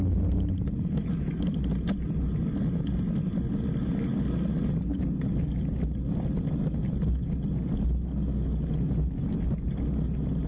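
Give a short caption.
Steady low rumble of wind buffeting an action camera's microphone, mixed with tyre and road noise from an e-bike riding along.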